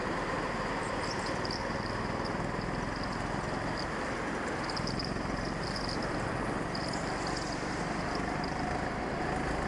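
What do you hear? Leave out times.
Go-kart engine running hard, heard from an onboard camera mounted on the kart, under a dense, steady rumble. Its note rises and falls as the kart accelerates and slows through the corners.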